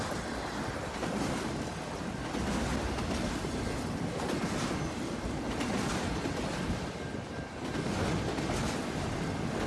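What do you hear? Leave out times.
Freight train of autorack cars rolling past close by: steel wheels clattering over the rail joints in an irregular clickety-clack over a steady rumble.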